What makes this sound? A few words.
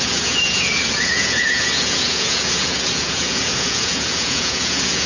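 bird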